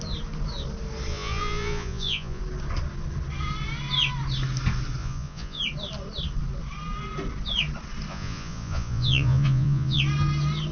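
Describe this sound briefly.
Chickens clucking and chirping: many short, high, falling chirps in quick runs.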